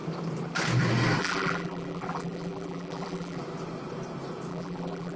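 Dishwasher starting its normal wash cycle: a brief louder rush about half a second in, then a steady hum with water running as it fills.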